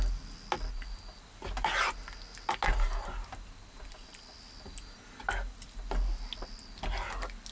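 A wooden spoon stirring thick curry stew in a mess tin: irregular knocks of the spoon against the metal tin, with a few longer wet scraping swishes as the stew is turned over.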